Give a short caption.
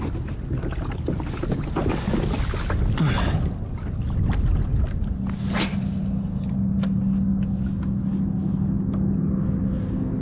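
Small fish being reeled in on a spinning reel from a kayak, the fish hooked on a small shrimp lure.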